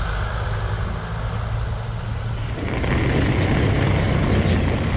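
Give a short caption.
Motorcycle riding through town: the engine runs with rushing wind noise on the bike-mounted camera's microphone.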